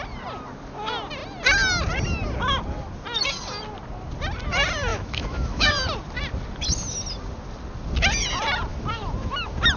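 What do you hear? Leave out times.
Gulls calling over and over, many overlapping cries, some in quick runs.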